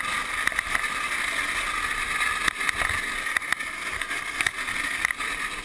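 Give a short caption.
A drift trike rolls fast downhill on asphalt: a steady rush of wheel and wind noise, with scattered knocks and rattles from the trike over the road.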